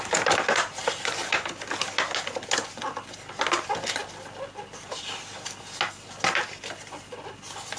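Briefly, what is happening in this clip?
Paper rustling and pages turning as a printed instruction manual is unfolded and leafed through by hand.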